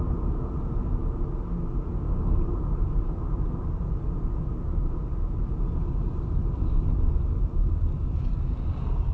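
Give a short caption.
Steady road and engine rumble of a car driving along, heard from inside the cabin.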